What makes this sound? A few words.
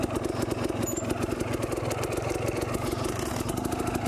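dirt bike engine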